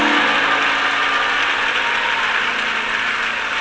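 Steady, even hiss-like noise of a large hall, slowly fading, with a faint low tone dying away in the first half second.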